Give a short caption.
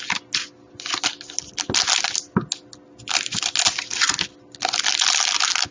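Scissors snipping open foil trading-card packs and the foil wrappers crinkling and tearing as the cards are pulled out, in repeated bursts with short pauses.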